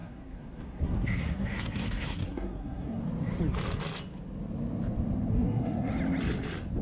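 Tyre-shop work noise during a wheel change: four short bursts of loud noise about two seconds apart over a low background, with a faint steady hum near the end.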